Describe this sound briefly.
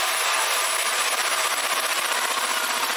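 Steady rasping of a workshop power tool cutting or abrading metal, with a faint steady whine over it and a few light ticks.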